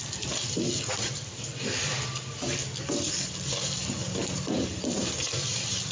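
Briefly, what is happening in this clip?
A spatula stirring and scraping frying spice masala in oil around a nonstick wok.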